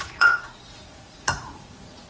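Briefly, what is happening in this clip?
A few light clicks and knocks over a quiet room as an egg is tipped from a small plastic cup into a stainless steel stand-mixer bowl.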